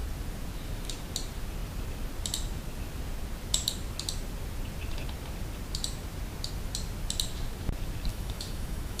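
Computer mouse buttons clicking, about a dozen short, faint clicks scattered irregularly over a low background hiss, as points are picked on screen.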